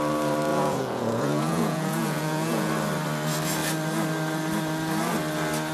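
Two-stroke Echo string trimmer running at high revs while cutting thick overgrown grass and weeds. Its revs dip briefly about a second in, then pick back up, and the note wavers up and down repeatedly as it works.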